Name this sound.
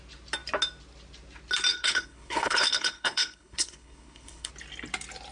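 pouring drink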